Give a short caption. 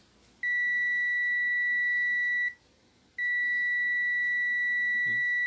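Multimeter continuity buzzer beeping as the test probes touch parts on a logic board.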